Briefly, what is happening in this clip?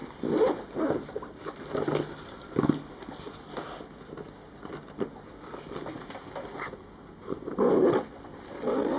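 Olympus camera backpack being handled and unzipped: irregular rustling and brushing of its fabric and the zip being pulled open.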